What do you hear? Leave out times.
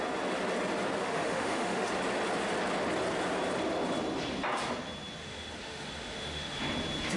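Double roll crusher running, its two counter-rotating rolls crushing gravel poured in between them to grit under a millimetre: a loud, steady grinding rattle.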